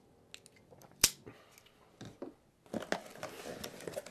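Cardboard shipping box being opened by hand: a sharp click a little over a second in, then from about three seconds a continuous rustle and scrape of the cardboard flaps being pulled open.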